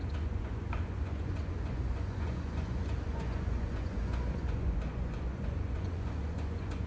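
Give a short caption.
Steady low rumble with many faint, irregular ticks and clicks scattered over it.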